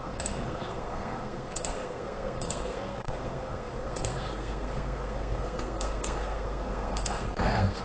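Computer mouse clicking: sharp single and paired clicks about a second apart, faint over near-silent room tone.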